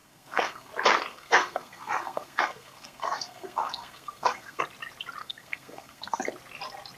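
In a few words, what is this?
dripping water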